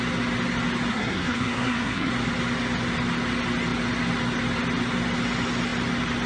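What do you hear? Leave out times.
Steady background hum over a constant hiss, unchanging throughout: room noise with no distinct event.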